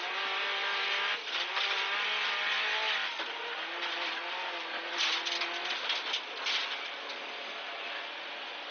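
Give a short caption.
Subaru Impreza WRX STI rally car's turbocharged flat-four engine, heard from inside the cabin, revving hard and shifting repeatedly at full stage pace on snow, its pitch climbing and dropping with each gear change over steady road noise. Several sharp knocks cut through.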